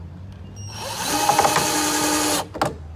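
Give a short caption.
Cordless drill-driver driving a screw through an aluminium curtain rail into the tailgate trim.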